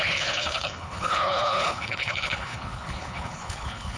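Zwartbles ewes bleating, calling for their evening feed. A quavering bleat fades out about a second in, a second follows at once, and a fainter, more distant one comes just after two seconds.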